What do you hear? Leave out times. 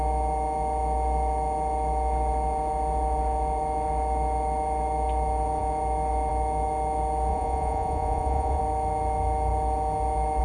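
Hydraulic pump of an AL-KO HY4 motorhome levelling-jack system running, a steady hum with a whine at several pitches, as the jacks extend down to ground contact before levelling starts.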